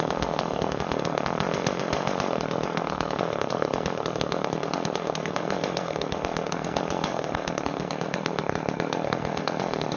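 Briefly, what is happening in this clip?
Ice Master gas-powered ice auger's two-stroke engine running. It starts at idle.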